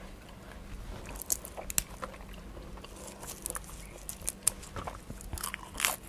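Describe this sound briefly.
A person biting and chewing crunchy food.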